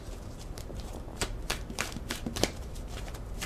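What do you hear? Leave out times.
A deck of tarot cards being shuffled by hand.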